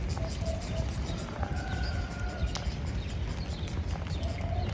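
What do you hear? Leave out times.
Steady rain falling, with drops tapping irregularly. A bird calls in short notes.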